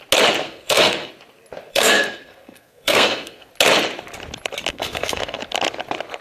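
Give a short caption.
Rapid semi-automatic pistol fire through a timed practical-shooting stage: dozens of shots, mostly in quick pairs.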